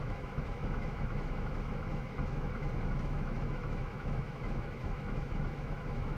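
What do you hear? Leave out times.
Engines idling: a steady low rumble heard from inside a waiting car.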